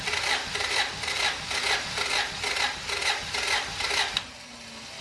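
Honda Civic engine being cranked over on the starter motor without firing, during a compression test with a gauge in one spark plug hole, pulsing about four times a second. The cranking stops abruptly about four seconds in. The cylinder comes up to about 210 psi, which reads as healthy compression.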